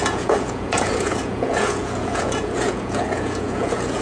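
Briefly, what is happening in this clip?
Wooden spoon stirring a thin chocolate mixture in a stainless steel saucepan, scraping and knocking irregularly against the pan's sides and bottom.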